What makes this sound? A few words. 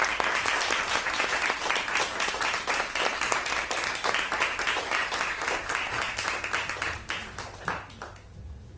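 applause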